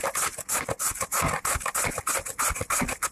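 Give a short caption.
Carrot being grated on a plastic julienne grater: quick, even rasping strokes.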